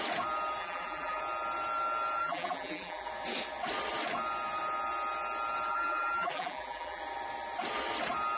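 Mitsubishi CP-K60DW dye-sublimation photo printer printing a 2x6 photo strip. It makes a steady mechanical whine in three passes about four seconds apart, each pass starting and ending with clicks: the print head's successive passes over the paper, one for each ribbon panel.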